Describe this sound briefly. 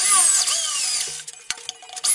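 Angle grinder cutting steel in a vise: a steady high hiss with a wavering whine from the disc.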